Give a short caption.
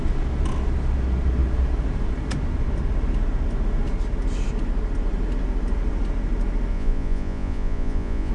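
Cab interior of a 1985 Suzuki Every kei van: the small 550cc engine's low, steady drone with road noise, as heard from the driver's seat.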